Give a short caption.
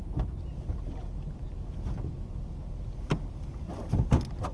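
Steady wind and water noise around a small aluminium fishing boat, with scattered knocks and splashes while a large blue catfish is fought at the side of the boat.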